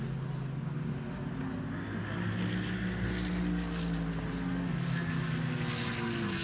Soundscapes > Urban
Racetrack 2 (GT3 at Brands Hatch)
2024 GT3/4 races at brands hatch. Loud supercars constantly passing by. Commentators faintly heard.
race, engine